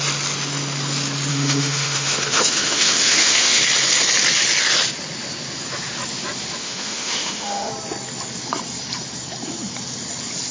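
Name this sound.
hose spray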